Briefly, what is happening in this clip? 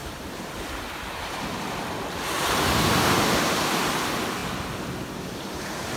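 Ocean waves breaking and washing up a sandy beach.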